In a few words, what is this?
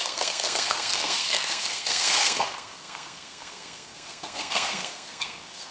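wrapping bag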